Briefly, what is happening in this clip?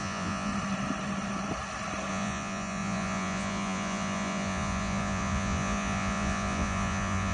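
Diesel engine of an International 7400 truck running steadily while it drives the hydraulics that raise the Elliott sign-crane boom.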